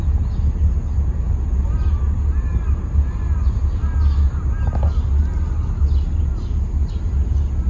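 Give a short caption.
Birds calling outdoors.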